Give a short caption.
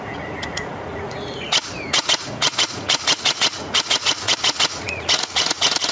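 G&G Knight's Armament SR30 airsoft electric rifle firing: a couple of single shots.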